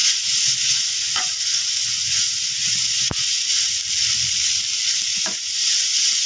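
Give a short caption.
Ground coconut masala sizzling in hot oil in a nonstick pan, frying until its raw smell cooks off. A steel spoon stirs and scrapes it, with a few sharp clicks where the spoon knocks the pan.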